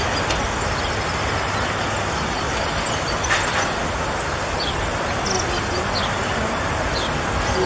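Steady outdoor background rumble with a few faint, short high chirps scattered through it.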